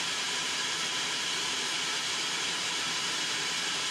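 Blender motor running steadily at high speed with a high whine, blending a cilantro chimichurri sauce while olive oil is added.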